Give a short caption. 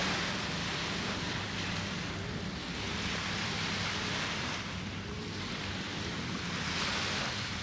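Small waves breaking on a beach.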